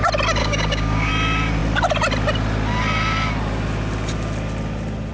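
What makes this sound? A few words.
turkey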